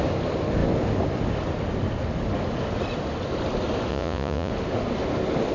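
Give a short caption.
Choppy sea with waves breaking, and wind noise on the microphone, as outboard-powered boats run through the rough water. A steady, fairly loud rush, mostly low in pitch, without any clear engine tone standing out.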